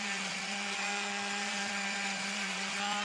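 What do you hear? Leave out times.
Parkside electric sander running with a steady buzzing hum as its sandpaper works the steel blade of a knife made from a wagon spring.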